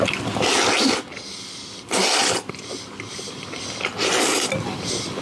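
A person slurping food from a bowl: three loud slurps, each about half a second long and about a second and a half apart, with quieter mouth sounds between them.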